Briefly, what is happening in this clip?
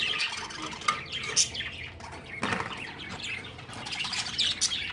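Small caged parrots, lovebirds among them, chirping and squawking in a constant chatter.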